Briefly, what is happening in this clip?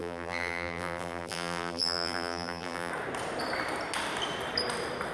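Table tennis balls clicking off bats and tables: a dozen or so irregular, short pings.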